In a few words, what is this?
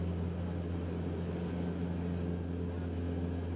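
turboprop aircraft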